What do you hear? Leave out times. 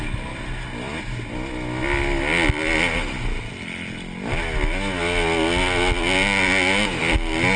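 Honda CRF150R's four-stroke single-cylinder engine revving hard and shifting through the gears, its pitch climbing again and again and dropping at each shift or when the throttle is rolled off. Heard up close from a helmet-mounted camera.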